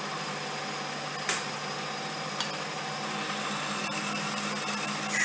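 Homemade metal lathe running steadily while a boring bar takes a roughing cut inside the bore of a sleeve: a steady machine hum, with a short click about one and a half seconds in and a brief squeak near the end.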